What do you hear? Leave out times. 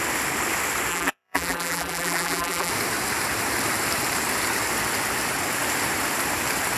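Floodwater rushing steadily over a submerged concrete low-water crossing and spilling off its edge, a strong current still too fast to cross.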